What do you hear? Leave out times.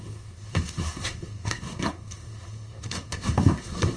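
Kittens playing in a cardboard box: irregular knocks, bumps and scratches of paws and claws on the cardboard.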